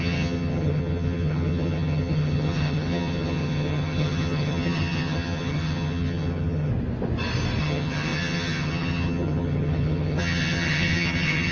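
Freight train of hopper cars rolling past with a steady low rumble, its wheels squealing on the rails in patches that come and go every few seconds.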